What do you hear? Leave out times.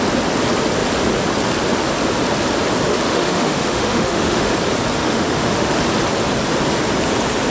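Small rocky river running fast through rapids: a steady, unbroken rush of white water.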